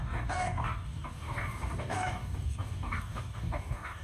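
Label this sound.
chicken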